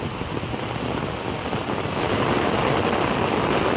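Heavy rain falling on flooded paddy fields, a steady hiss of drops on the water that grows a little louder about two seconds in.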